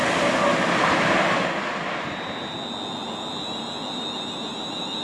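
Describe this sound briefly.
London Northwestern Railway Class 350 Desiro electric multiple unit coming into the platform.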